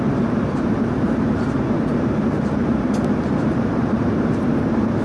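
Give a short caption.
Steady, even rushing noise inside a jet airliner's cabin in flight, with a few faint light clicks now and then.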